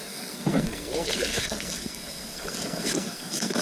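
Sounds aboard a small fishing boat on the water while a fish is fought: a brief faint voice about a second in, then a single sharp knock about three seconds in, over steady background hiss.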